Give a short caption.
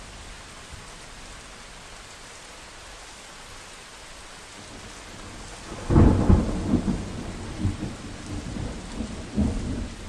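Steady rain hissing, with rumbles of thunder.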